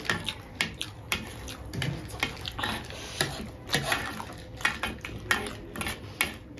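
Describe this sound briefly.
Metal spoons scraping and clicking irregularly on paper plates as several people eat chatpate, a crunchy spicy puffed-rice snack, with chewing and crunching mixed in.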